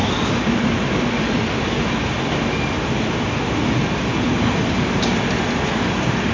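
LHB passenger coaches of an express train rolling past a platform, a steady rumble of wheels on rails.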